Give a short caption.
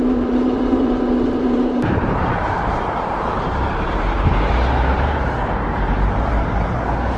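A vehicle running.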